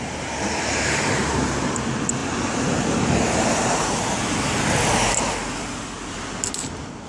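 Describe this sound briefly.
Handling noise.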